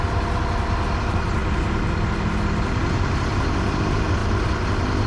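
Bus engine running close by: a steady low rumble with a constant hum.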